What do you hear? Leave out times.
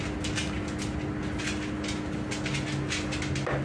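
Wooden spoon stirring crumbly sugar cookie dough in a plastic mixing bowl: irregular soft scrapes and taps.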